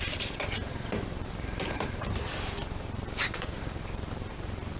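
Light handling noise of a brass photo-etch fret in its plastic sleeve: a few short sharp clicks and crinkles and a brief soft rustle over a faint steady room hum.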